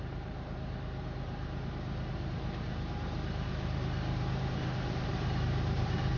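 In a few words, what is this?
crossing bell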